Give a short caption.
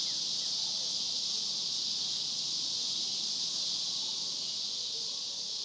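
Steady high insect chorus, like crickets, in a summer field.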